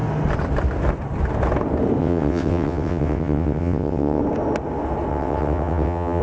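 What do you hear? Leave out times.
Airliner cabin noise during landing.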